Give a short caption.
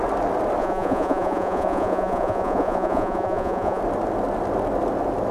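Steady rushing background noise of a nature soundscape, even and unchanging in level, with no distinct events in it.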